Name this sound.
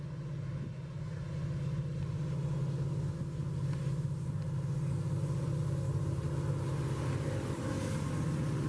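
diesel locomotive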